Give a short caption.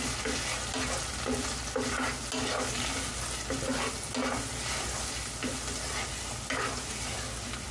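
Chopped red onion sizzling in melted butter in a frying pan, stirred with a wooden spatula that scrapes and taps against the pan. The sizzle slowly dies down.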